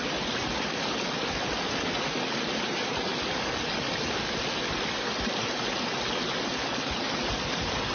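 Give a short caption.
A shallow stream running over rocks: a steady rush of water with trickling.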